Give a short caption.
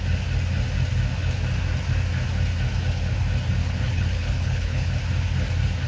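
Steady low hum with a faint hiss, unchanging throughout, with no distinct clicks or knocks.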